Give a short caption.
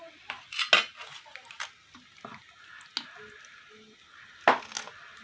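Steel serving spoon clinking and scraping against a stainless steel pot and plate as curry is ladled onto rice, with a handful of sharp clinks.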